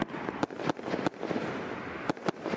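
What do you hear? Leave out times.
A 25-shot large-bore firework cake firing in sequence.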